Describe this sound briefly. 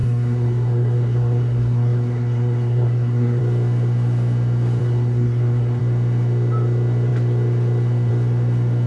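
hOmeLabs compact countertop dishwasher running early in its wash cycle: a steady, loud electric hum with a low buzzing tone. This is the most noise it makes.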